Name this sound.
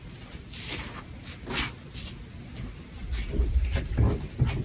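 ribbon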